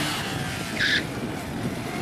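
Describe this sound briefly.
Sport motorcycle engine revving.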